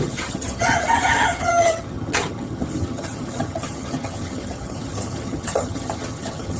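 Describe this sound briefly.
A metal ladle knocks and clinks against a metal pan of soup several times.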